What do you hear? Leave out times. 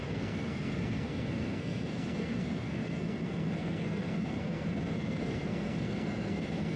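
Freight train of covered box wagons passing close by: a steady, loud rumble of steel wheels on the rails.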